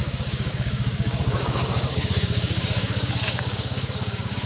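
An engine idling with a steady, rapid low throb.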